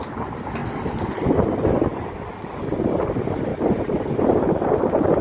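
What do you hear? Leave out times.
Air New Zealand Boeing 787-9 passing low overhead on landing approach: steady jet engine noise that swells and eases, mixed with wind buffeting the microphone.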